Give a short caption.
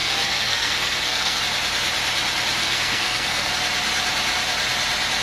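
Band sawmill running steadily, its blade cutting lengthwise through a teak log.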